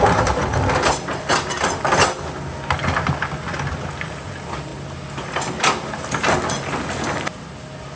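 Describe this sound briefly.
Kobelco excavator's diesel engine running steadily under load.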